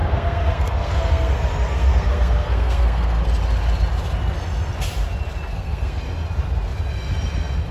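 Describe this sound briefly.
EMD diesel locomotive approaching slowly.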